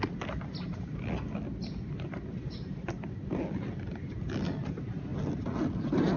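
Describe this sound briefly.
Zipper of a padded, carbon-fibre-textured gimbal carrying case being pulled open around its edge in short scraping runs, with clicks and knocks from the case being handled.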